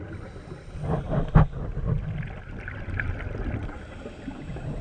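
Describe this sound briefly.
Underwater sound, muffled through a camera housing.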